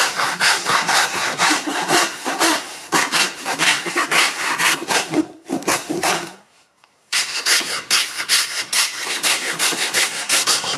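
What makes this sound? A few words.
fret saw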